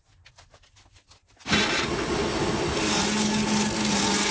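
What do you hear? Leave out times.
Belmash wood lathe running while a gouge cuts a spinning wooden blank, roughing out a turned pot: a steady scraping, shaving noise over the motor's hum.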